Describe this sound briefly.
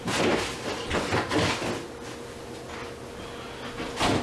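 Irregular knocks and thuds from household handling, about eight in all.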